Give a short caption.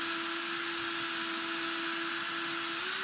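DeWalt cordless drill spinning a brass cartridge case in a case holder while a cloth is held against it to wipe off polish.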